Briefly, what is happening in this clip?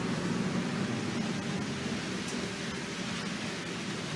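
Inside an RTS transit bus.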